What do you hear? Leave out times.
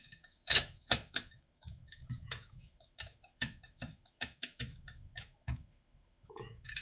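Metal hand tools working on a chainsaw: scattered light clicks and clinks of a T-handle hex driver and hex key on screws and the saw's housing, with several louder sharp knocks.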